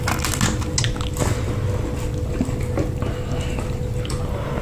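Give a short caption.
Someone eating and handling food.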